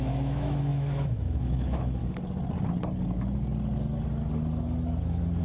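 Engines of several compact demolition derby cars running and revving at once, their pitches rising and falling over one another. Two sharp knocks come about two and three seconds in.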